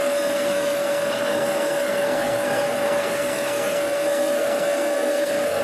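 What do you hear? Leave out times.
Hoover Sprint Quickvac upright vacuum cleaner switched on.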